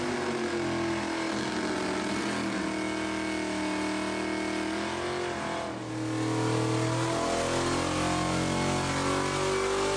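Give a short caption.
Small-block Mopar V8 revving hard at high rpm in a smoky burnout, with its pitch wavering.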